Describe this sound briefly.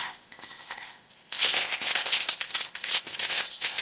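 Blind-box figure packaging crinkled and handled up close: a few sharp crackles early.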